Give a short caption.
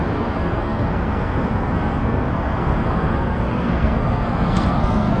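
Steady outdoor street ambience: an even rumble and hiss of road traffic and moving air.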